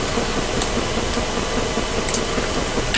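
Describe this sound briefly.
Sparse, irregular clicks of a computer mouse and keyboard over a faint steady hum.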